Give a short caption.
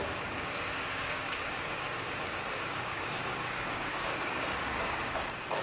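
Road traffic going by.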